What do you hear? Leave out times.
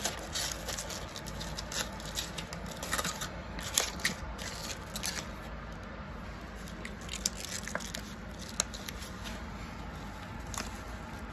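Cooling gel packs and a fabric cooler wrap being handled and fitted together.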